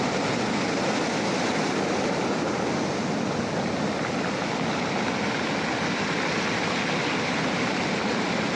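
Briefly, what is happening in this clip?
Pacific Ocean surf breaking and washing up the beach in a steady rush of foam and water.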